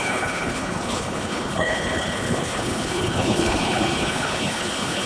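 JR Central 313 series electric train starting to pull away from the platform. Its VVVF inverter whines in a few steady high tones that change in steps, over the low running noise of the train.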